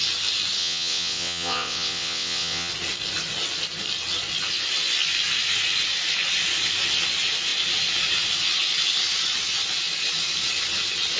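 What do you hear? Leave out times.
Tuna slices frying in hot oil in a pan: steady sizzling.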